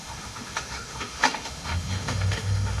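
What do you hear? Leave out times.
Hand tool and metal clicking and ticking as a quad's stock exhaust heat shield is bolted back on, in scattered short clicks.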